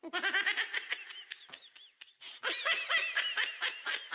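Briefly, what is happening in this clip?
High-pitched laughter in a quick run of short bursts.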